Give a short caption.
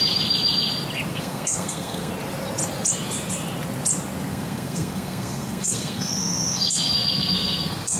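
Birds chirping.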